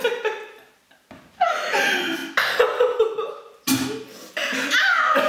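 A man coughing over a bucket from the burn of a raw red chili pepper, mixed with a man's and a woman's laughter, in several bursts with a short lull about half a second in.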